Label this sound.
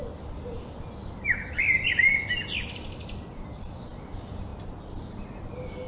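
bird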